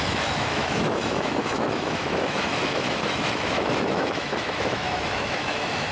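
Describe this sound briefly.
BNSF trailer-on-flatcar intermodal train rolling past close by, downgrade: a steady rumble and clatter of wheels on rail.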